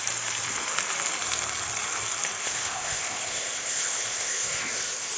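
Meat, potatoes and vegetables sizzling as they fry in a kadai, with a steady frying hiss and a few light scrapes and clicks of a metal spatula stirring them.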